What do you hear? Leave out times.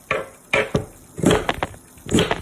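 Knife chopping vegetables on a cutting board: a few separate strokes.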